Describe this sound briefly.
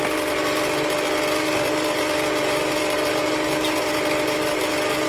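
Electric mixer running steadily, beating cake batter as dry ingredients are added, with an even motor hum.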